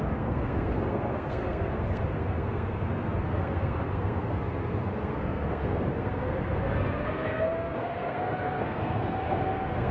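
Boeing 787-9 airliner's Rolls-Royce Trent 1000 jet engines running with a steady rush. From about six seconds in, an engine whine rises in pitch and then holds as the engines spool up.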